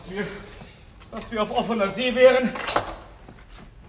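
A man's voice on stage making short sounds without clear words near the start, then a longer wavering vocal stretch of about a second, followed by a single sharp knock about three seconds in.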